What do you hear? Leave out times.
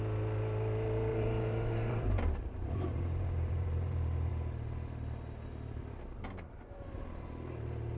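BMW R1150RT's boxer-twin engine running steadily while the motorcycle is ridden.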